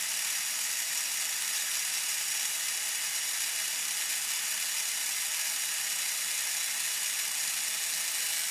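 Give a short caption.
Handheld 3D printing pen's small feed motor whirring steadily as it pushes filament through the hot nozzle, running continuously without stalling.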